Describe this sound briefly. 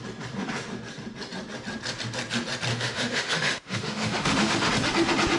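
Hand saw cutting through caribou skull bone in quick, steady back-and-forth strokes.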